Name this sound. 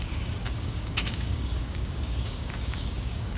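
ambience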